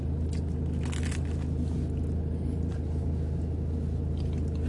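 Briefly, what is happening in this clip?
Close-up mouth sounds of salad being bitten and chewed, with irregular crunches and occasional plastic fork scrapes, over a steady low hum.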